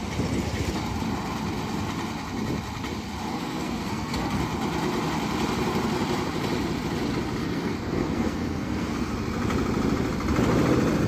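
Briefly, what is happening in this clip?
Piaggio Ape Xtra LD three-wheeler's small single-cylinder engine running steadily.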